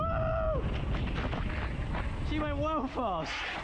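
Heavy wind buffeting on an action camera's microphone and tyres rumbling on concrete as a mountain bike descends a steep dam spillway at full speed. A held yell comes right at the start and a few falling shouts about three seconds in.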